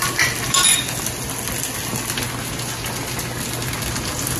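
A few sharp clicks and knocks about half a second in, then a steady soft hiss of creamy mushroom stew simmering in a pan on a gas stove.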